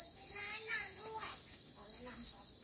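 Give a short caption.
Insects making one steady, unbroken high-pitched drone.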